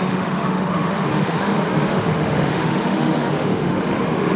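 Engines of a pack of stock cars running at racing speed around a short oval, a steady loud drone.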